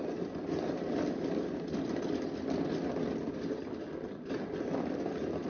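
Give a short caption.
A pile of plastic Beyblade Burst drivers stirred and shuffled by hand in a clear plastic stadium.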